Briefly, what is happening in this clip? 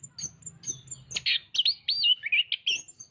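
Chestnut-capped thrush (anis kembang) singing without pause: a fast, varied stream of high whistled notes, rising and falling sweeps and trills.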